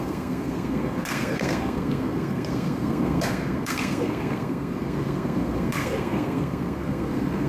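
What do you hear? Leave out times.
A spatula scraping and knocking against a large metal pan while stirring thick paella.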